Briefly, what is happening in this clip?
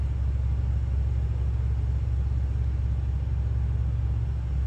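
Heesen superyacht's engines rumbling at low speed while it manoeuvres stern-first to moor.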